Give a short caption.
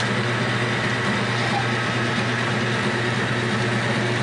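Metal lathe running under power while turning down a steel bar, a steady hum from its motor and gearbox with a faint whine of gears above it.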